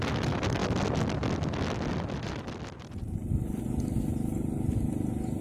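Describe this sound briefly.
Motorcycle engine and road noise with wind rushing over the microphone, heard from the rider's seat while riding.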